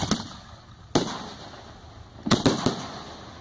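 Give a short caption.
Aerial display fireworks going off.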